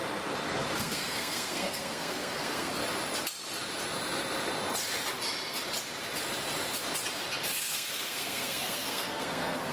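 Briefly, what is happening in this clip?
Automatic bag-placing and filling machine running.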